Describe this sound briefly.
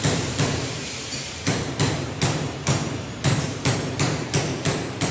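Flexo label printing machine running.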